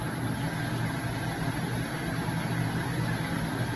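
Homemade magnet engine running: a small 12-volt electric motor spinning a heavy flywheel and magnet crankshaft, giving a steady low hum.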